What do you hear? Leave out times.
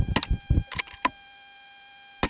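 Gusts of wind buffeting the microphone several times, over a steady faint high whine and scattered sharp clicks from a faulty microphone.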